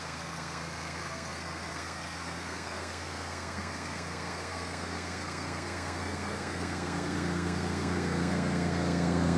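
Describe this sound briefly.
Water of a small creek running steadily and spilling over a low concrete weir.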